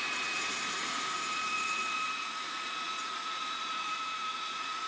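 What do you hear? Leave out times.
Shark WandVac cordless handheld vacuum switching on.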